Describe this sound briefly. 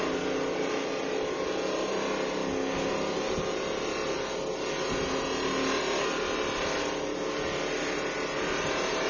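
A 700 W bench polisher motor running steadily, with a shell casing held by hand against its buffing wheel.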